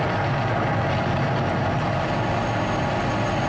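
Steady, loud rumbling roar of the Mirage volcano show near its end, while gas flames still burn at the base of the rock.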